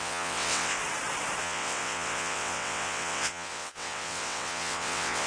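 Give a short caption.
Heavy rain falling steadily, a dense even hiss.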